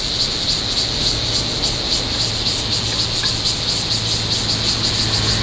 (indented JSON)
{
  "title": "金樽, Donghe Township - On the coast",
  "date": "2014-09-08 08:41:00",
  "description": "Cicadas sound, Traffic Sound, Sound of the waves, Tourists Recreation Area, The weather is very hot",
  "latitude": "22.95",
  "longitude": "121.28",
  "altitude": "58",
  "timezone": "Asia/Taipei"
}